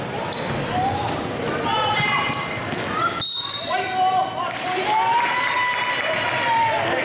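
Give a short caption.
Basketball bouncing on a gym floor during a game, with players and spectators calling out over it. Everything echoes in a large hall.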